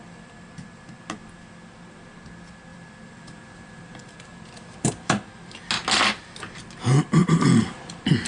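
Small tools and metal phone parts being handled on a silicone repair mat: one sharp click about a second in, then, from about five seconds in, a busy run of clicks, knocks, scrapes and rustling as the bare phone frame and the new display are picked up and moved.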